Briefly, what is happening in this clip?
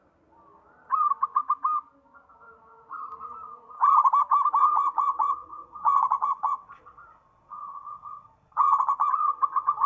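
Zebra doves (perkutut) cooing.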